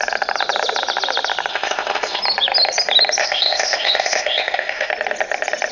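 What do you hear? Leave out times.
Small songbirds chirping and trilling in quick high bursts.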